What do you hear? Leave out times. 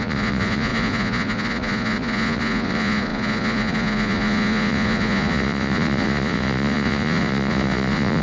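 SK450 quadcopter's electric motors and propellers buzzing, heard from the onboard camera.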